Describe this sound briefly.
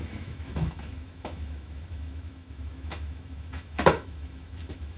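Kittens playing with a feather wand toy: scattered light clicks and taps, about half a dozen.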